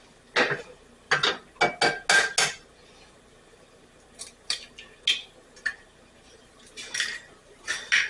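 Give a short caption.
Eggs being cracked into a small cast iron frying pan: a series of sharp taps and clicks of shell on the pan and the carton, in several quick clusters.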